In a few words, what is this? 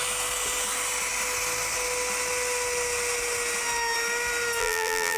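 router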